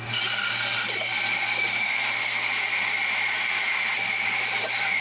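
Bandsaw running with a steady hum, its blade cutting through a thick hardwood block of glued-up maple and cherry. The cutting hiss comes in about a third of a second in and then holds steady.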